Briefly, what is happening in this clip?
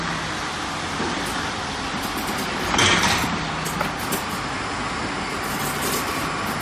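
Hyundai Rotem hydrogen fuel-cell electric tram rolling slowly over a level crossing.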